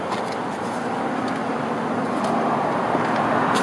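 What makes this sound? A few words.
traffic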